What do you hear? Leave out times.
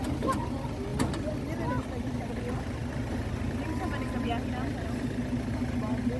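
Motorcycle engines running steadily at low speed, with faint voices mixed in.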